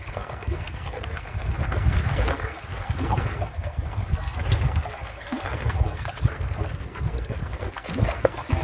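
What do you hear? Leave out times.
Wind buffeting the microphone in an uneven low rumble, with small waves lapping and splashing against shoreline rocks.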